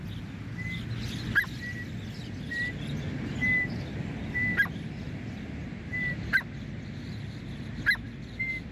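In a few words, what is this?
francolin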